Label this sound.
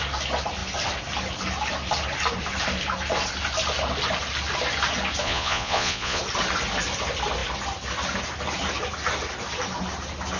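spring water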